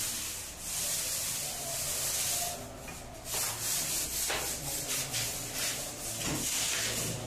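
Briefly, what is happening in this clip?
Paint roller rolling paint onto a ceiling: faint, repeated rubbing strokes.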